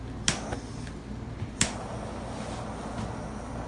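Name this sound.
kitchen torch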